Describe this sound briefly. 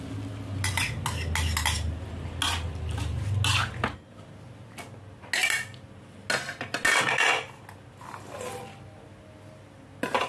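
Metal spoon and spatula clinking and scraping against a bowl and a cooking pan as tauco paste is spooned in and the dish is stirred.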